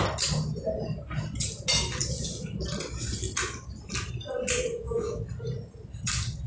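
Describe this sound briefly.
Close-up eating sounds: wet chewing and lip smacks, and a hand squishing rice and curry together on a plate, as a string of short sharp clicks and smacks.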